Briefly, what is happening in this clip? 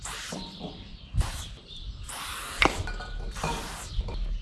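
Aerosol spray-paint can hissing in many short bursts of uneven length as graffiti outline letters are sketched in red.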